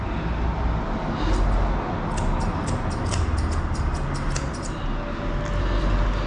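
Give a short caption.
Grooming scissors snipping the hair around a dog's face in quick, irregular clips.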